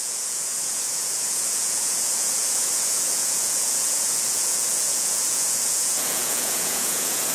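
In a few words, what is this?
stream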